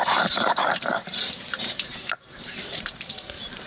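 Stone grinding slab and stone pestle (sil-nora) grinding ginger, green chillies and cumin into a wet paste. Stone rasps rhythmically on stone for about the first second, then the scraping goes quieter, with one sharp knock about two seconds in.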